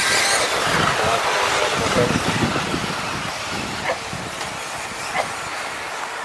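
A pack of 1/10-scale 4WD electric off-road RC buggies with 13.5-turn stock brushless motors racing on a carpet track: a steady hiss of motors and tyres, loudest in the first few seconds. A couple of short sharp clacks come later.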